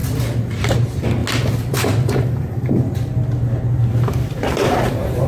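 Plastic clicks and knocks from a Vogel pocket tape measure in a hard plastic case being handled and fitted into its plastic blister packaging. There are a few sharp clicks, the loudest about four and a half seconds in, over a steady low hum.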